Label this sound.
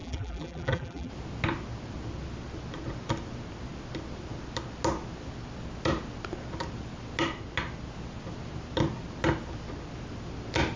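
lock pick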